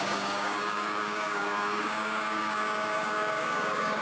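A steady motor hum holding a nearly even pitch.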